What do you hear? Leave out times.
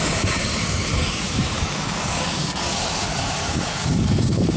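Oxy-fuel cutting torch hissing steadily as it cuts into a buried steel water pipe.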